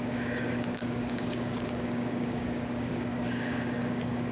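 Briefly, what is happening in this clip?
Scattered light clicks and taps of hands handling trading cards and their packaging, over a steady low hum.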